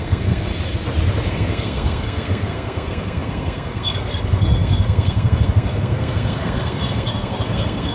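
Road traffic noise with an uneven low wind rumble on the microphone. From about halfway through, a faint thin high tone comes and goes.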